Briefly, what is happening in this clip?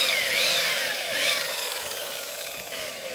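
Electric rotary polisher with a lambswool bonnet running on a fibreglass hull, buffing sanded gel coat with cutting polish; its motor whine rises and falls in pitch as the pad is pressed on and eased off.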